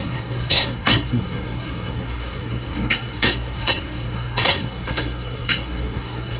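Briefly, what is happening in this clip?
Metal cutlery clinking and scraping against plates during a meal: several sharp, separate clinks.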